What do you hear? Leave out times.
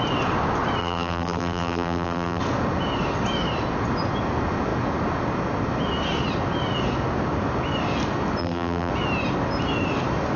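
Small birds chirping.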